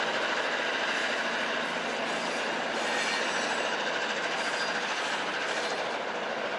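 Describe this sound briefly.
Diesel freight train passing: the locomotive's engine and the wheels rolling on the rails make a steady, loud running sound.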